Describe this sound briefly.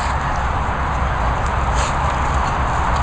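Dogs running on grass, with footsteps on the turf.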